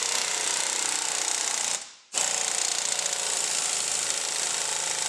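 3/8-inch impact wrench hammering on a tie-rod end nut in two long runs, with a short break about one and a half seconds in. It is driving the nut home while a jack presses up on the worn tie-rod end.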